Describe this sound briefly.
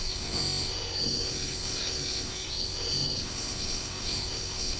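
A cricket chirping steadily, a high-pitched chirp repeated at an even pace over a constant low hum.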